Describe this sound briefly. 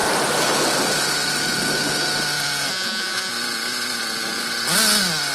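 Small two-stroke engine of a fuel-powered radio-controlled car. It runs at high revs, drops to a steady idle.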